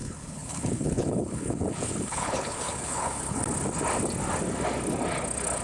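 Radio-controlled model airplane droning in the distance as it comes in to land, under heavy wind rumble on the microphone. The plane's sound fills in from about two seconds in as it draws nearer.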